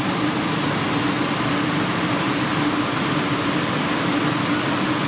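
Steady, loud mechanical drone with a constant hum, like a running engine.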